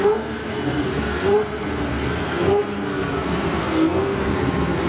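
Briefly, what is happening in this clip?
1971 Jaguar E-Type's 5.3-litre V12 on a chassis dyno power run.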